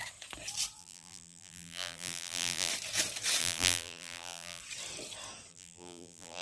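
A steel serving spoon scooping khichdi from a metal pot and dropping it onto paper plates, the plates rustling under the food, with a couple of sharp clicks of the spoon. Faint voices in the background.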